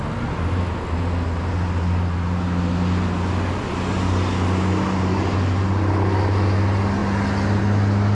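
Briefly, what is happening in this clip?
A motor vehicle's engine running with a steady low hum that shifts slightly in pitch a few times, over street traffic noise.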